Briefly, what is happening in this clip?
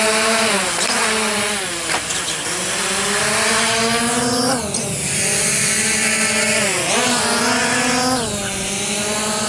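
Small quadcopter camera drone's propellers buzzing as it spins up and takes off, the pitch rising and falling again and again as the throttle changes.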